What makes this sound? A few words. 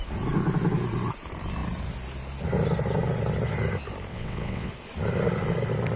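dog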